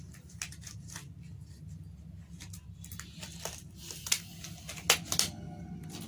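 Paper wrapper of a pair of latex examination gloves being opened and handled, crinkling and rustling, then the gloves being pulled onto the hands, with a few sharp snaps about four to five and a half seconds in.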